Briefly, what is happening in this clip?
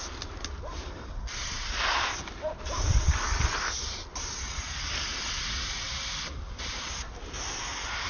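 Aerosol spray paint can hissing as paint is sprayed in long strokes, broken by brief pauses between strokes.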